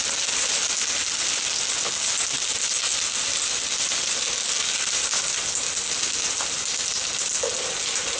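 Oil sizzling and crackling steadily around egg-batter capsicum ring cutlets in a shallow nonstick frying pan, still bubbling on residual heat with the gas just turned off. A slotted spatula lifts the cutlets out of the pan.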